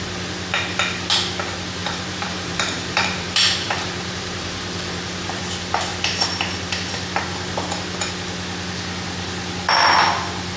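A bowl clinking and knocking against the rim of a metal pan as semolina is tipped and tapped out into water, a string of light, irregular clinks. About nine and a half seconds in comes one louder, longer clatter as a spatula goes into the pan, over a steady low hum.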